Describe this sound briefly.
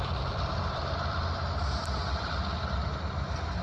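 Diesel freight locomotive idling, a steady low rumble.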